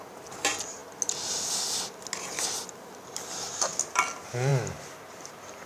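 Instant ramen being eaten: chopsticks clicking against metal ramen pots and noodles slurped, with a short voiced 'mm' from one eater a little past four seconds in.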